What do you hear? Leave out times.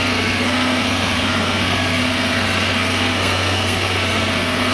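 DE10 diesel-hydraulic locomotive's V12 diesel engine idling with a steady low hum.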